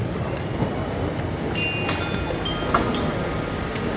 Kortenbos, Den Haag, Nederland - Kids on the Dance Chimes
Kids playing on the Dance Chimes in front the ice-cream parlor Florencia in Den Haag. And of course a lot of traffic, people and some pigeons.